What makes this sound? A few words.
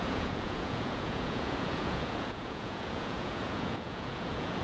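ocean surf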